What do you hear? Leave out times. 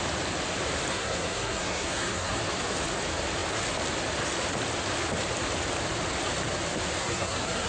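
Steady rush of a shallow river's current flowing past at water level.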